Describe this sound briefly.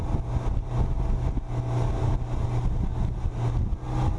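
Mercury four-stroke outboard motor running steadily at speed while pulling a towed tube. The wake rushes behind it and wind buffets the microphone heavily.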